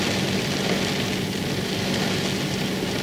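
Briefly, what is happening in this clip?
Steady rain falling, with individual drops ticking through it, over a steady low hum.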